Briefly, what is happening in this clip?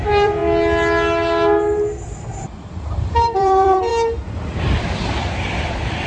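Electric trains sounding two-tone horns in a string of separate clips.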